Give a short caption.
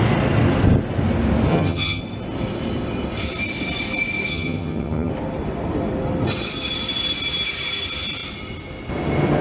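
Electric narrow-gauge light-rail railcars of the Roma–Giardinetti line running on street track with a steady rumble. The steel wheels squeal on the curves in high, held tones that shift in pitch, sometimes several tones at once.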